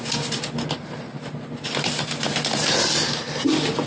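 Folded paper models being handled: light crinkling and rustling of paper with small taps, swelling about halfway through, and a soft thump near the end.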